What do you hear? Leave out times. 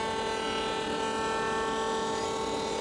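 Router in a router table running at full speed with a steady high whine while its bit cuts a hardwood cocobolo strip fed past it on a support board.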